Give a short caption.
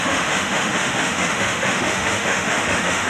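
Steam hissing continuously inside the cab of a K-36 narrow-gauge 2-8-2 steam locomotive, with a fast, even pulse of exhaust beats running through it.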